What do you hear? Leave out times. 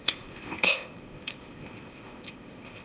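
Cutlery and dishes clinking during a meal: scattered, irregular sharp clicks and clinks.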